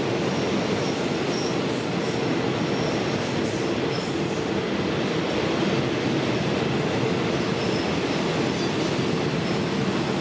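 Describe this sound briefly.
Railway passenger coaches rolling past on the track: a steady rumble of steel wheels on rail, with faint high-pitched wheel squeals now and then.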